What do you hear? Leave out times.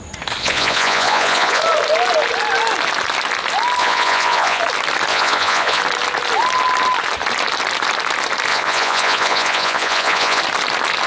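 Audience applauding after a brass band piece ends.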